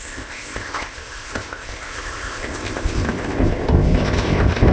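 Wind buffeting the camera microphone and the mountain bike's tyres rumbling over the trail, with scattered knocks and rattles from the bike over rocks and roots. The rumble gets louder about four seconds in as the bike drops down a steep rocky chute and picks up speed.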